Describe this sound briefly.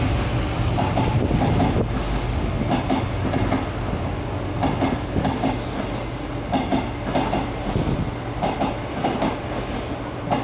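Locomotive-hauled passenger train passing at speed.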